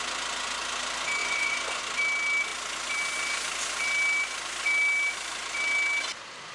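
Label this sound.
reversing alarm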